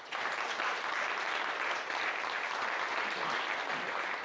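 A room of guests applauding a speech, the clapping breaking out suddenly and then holding steady.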